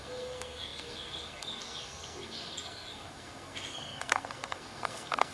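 Outdoor ambience with several small birds chirping in quick, high runs of notes, then a few sharp clicks near the end.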